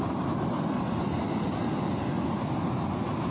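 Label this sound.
flood water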